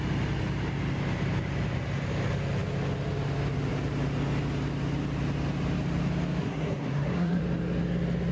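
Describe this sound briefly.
Floatplane engine and propeller droning steadily in flight, heard from inside the cockpit.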